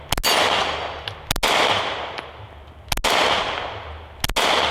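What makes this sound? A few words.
pistol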